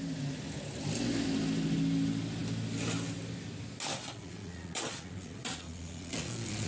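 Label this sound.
engine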